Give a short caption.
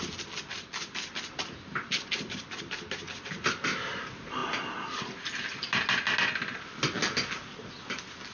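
Paintbrush dabbing and scrubbing acrylic paint on paper and a paper palette.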